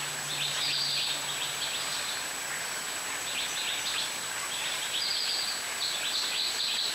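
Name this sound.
bird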